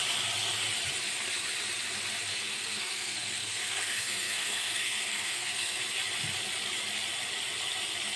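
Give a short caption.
Whole red fish frying in hot oil in a steel kadhai.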